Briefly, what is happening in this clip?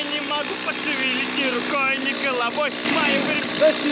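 A two-stroke chainsaw idling steadily, held after cutting a fallen pine log into rounds, with voices talking over it.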